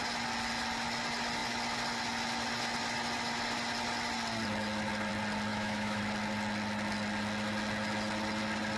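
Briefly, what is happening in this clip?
Quad bike engine running steadily at cruising speed.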